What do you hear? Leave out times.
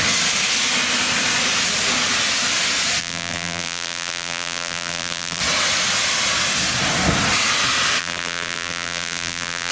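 Steam hissing steadily from an LNER A4 steam locomotive.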